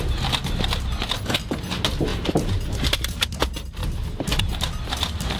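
Rapid, irregular clacks and pops of Nerf foam-dart blasters firing back and forth, with darts smacking against a car's body and windshield.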